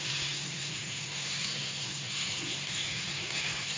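Sliced bitter gourd, potato, onion and tomato sizzling steadily in hot oil in a non-stick kadhai, just after the ground spices have been mixed in, with a wooden spatula stirring them.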